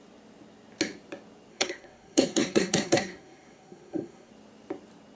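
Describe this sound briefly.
Spoon clinking and knocking against the inside of a glass mason jar while stirring thick flour and water into a sourdough starter. Irregular single taps.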